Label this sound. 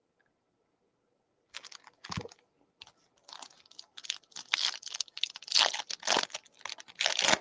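card wrapper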